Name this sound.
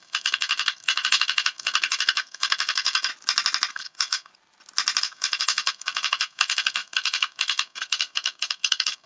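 knife chopping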